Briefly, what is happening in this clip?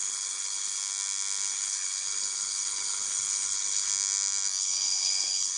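Cartridge tattoo pen running steadily with a high electric buzz as it lines a tattoo, its pitch dipping briefly now and then.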